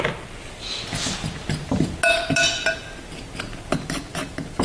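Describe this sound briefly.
Batter being stirred in a glass mixing bowl, the utensil clinking against the glass.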